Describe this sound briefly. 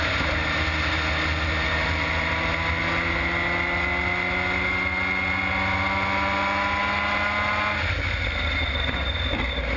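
Onboard sound of a Formula Mazda race car's rotary engine at racing speed, under heavy wind buffeting on the camera.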